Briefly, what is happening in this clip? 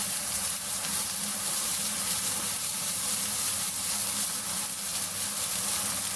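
Beef fried rice sizzling in a nonstick wok as it is stirred and turned with a silicone spatula, over a steady low hum.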